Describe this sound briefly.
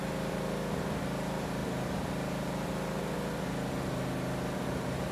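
Tractor engine idling steadily at an even pitch, with no change in speed.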